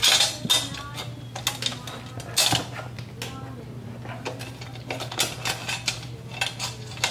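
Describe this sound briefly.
Metal clinks and handling rattles as an aluminium radiator guard is positioned on a dirt bike.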